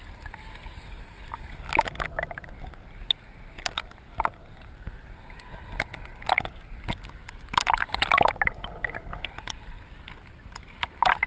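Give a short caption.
Water sloshing and gurgling around a camera held underwater while snorkeling, with irregular sharp clicks and pops and short bubbly bursts over a low hiss.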